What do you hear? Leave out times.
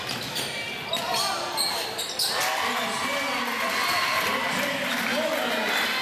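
A basketball bouncing on a hardwood gym floor during game play: a run of sharp strikes, with players' and spectators' voices and shouts throughout.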